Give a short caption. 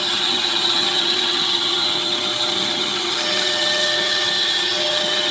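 CNC router cutting grooves into a board sheet: the spindle runs at a steady whine under a constant rushing hiss from the dust extraction.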